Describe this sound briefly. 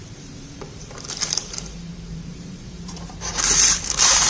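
Hands handling watch packaging: crinkling and rustling of paper and plastic, and the scrape and taps of a small cardboard watch box being opened, with scattered sharp clicks and knocks.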